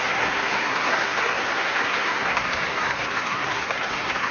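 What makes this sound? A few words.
applause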